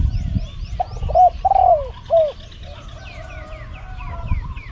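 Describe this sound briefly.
Spotted dove cooing.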